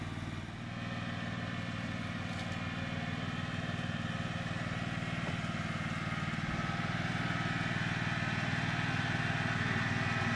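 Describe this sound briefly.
Riding lawn mower's small gasoline engine running steadily as it drives across the grass.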